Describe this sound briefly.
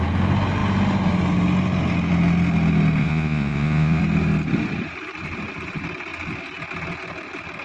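Sonalika DI-50 RX tractor's diesel engine running under load as the tractor climbs out of flooded paddy mud over a grass bund.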